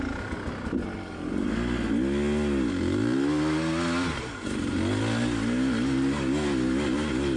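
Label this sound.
dirt bike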